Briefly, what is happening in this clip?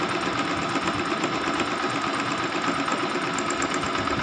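Domestic electric sewing machine running steadily at speed.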